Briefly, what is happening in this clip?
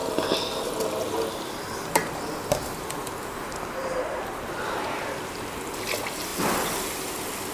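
Water sloshing and trickling as basmati rice is rinsed by hand in a steel bowl and the cloudy rinse water is poured off.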